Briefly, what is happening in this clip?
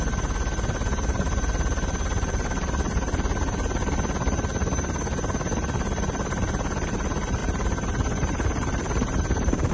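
Helicopter engine and rotor noise heard from aboard.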